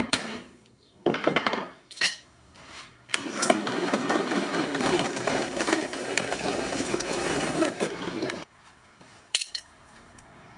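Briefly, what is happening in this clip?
Sharp metal clinks and knocks of small hand tools and steel square tubing on a steel workbench.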